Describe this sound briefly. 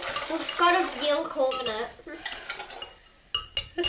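A utensil beating egg whites for meringue in a stainless steel bowl: rapid clinking and scraping against the metal.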